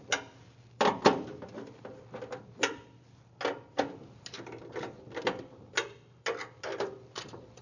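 Cap nuts being tightened onto the PEM studs of a relay's front mounting plate with a hand tool. It makes a run of irregular metallic clicks and ticks, a few a second.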